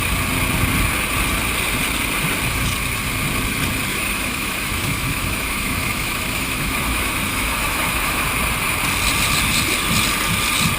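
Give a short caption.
Sport-fishing boat running steadily, a low engine rumble with water washing along the hull and wind on the microphone.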